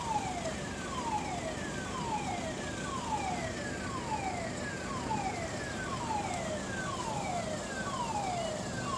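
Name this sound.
warning alarm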